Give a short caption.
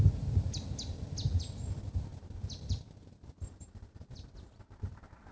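Small bird calling over and over.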